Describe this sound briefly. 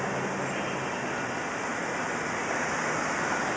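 Street traffic at an intersection.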